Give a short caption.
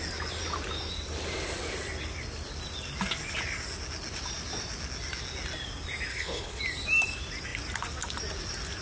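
Wet squelches and splashes from a hand groping about in a flooded mud hole, short and irregular. Birds call now and then, over a steady high-pitched hum.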